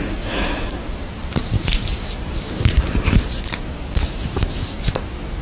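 Liquid lipstick tube and its plastic applicator wand being handled close to the microphone: a series of about nine sharp, irregular clicks and taps as the wand works against the tube.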